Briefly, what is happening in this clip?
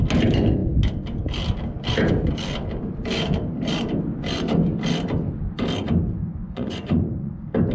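Ratcheting combination wrench clicking in repeated bursts as it is swung back and forth, tightening a lock nut onto a bolt at the tarp arm's pivot.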